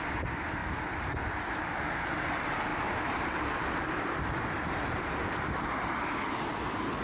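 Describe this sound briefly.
Wind buffeting a phone's microphone in uneven gusts over street traffic.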